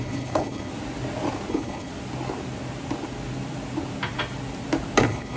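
Metal ladle stirring a thickening starch-bound sweet soup in a nonstick pan, making scattered light knocks and scrapes against the pan, the sharpest about four and a half seconds in. A steady low hum from the induction cooktop runs underneath.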